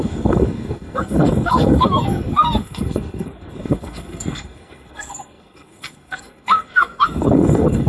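Puppy whimpering and whining in short, high cries that rise and fall, in two clusters, as it hesitates at the top of a flight of steps. The cries come over bursts of low rumbling noise.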